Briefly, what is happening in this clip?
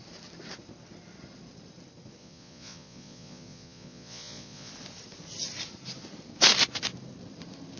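A hand-made 35mm film projector running with a steady low mechanical noise and scattered light clicks.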